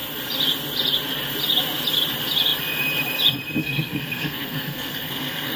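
Freight train boxcars rolling past on the rails: a steady low rumble of the wheels with irregular high clicking. A high, steady squeal from the wheels on the rail lasts a couple of seconds around the middle.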